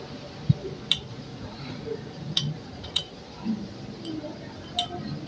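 A few faint, short plastic clicks and a soft tap as a bike computer's wheel-speed sensor and its small spoke magnet are handled. The magnet is being passed by the sensor to test the speed reading.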